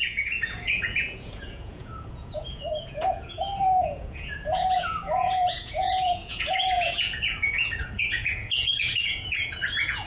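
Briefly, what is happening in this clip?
Birds calling over chirping insects: a regular pulsing chirp high up, two runs of short repeated lower whistled notes, and scattered higher bird chirps.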